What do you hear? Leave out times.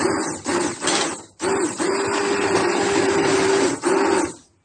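Hand-held stick blender puréeing a pan of leek and potato soup. It starts in a string of short pulses.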